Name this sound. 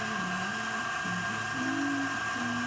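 coffee grinder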